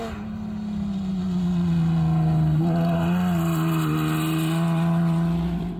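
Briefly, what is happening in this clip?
Off-road racing buggies' engines revving hard as they pass one after another on a dirt track. The pitch climbs and drops repeatedly with throttle and gear changes, over a steady low engine drone.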